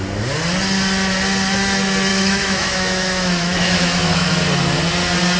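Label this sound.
chainsaw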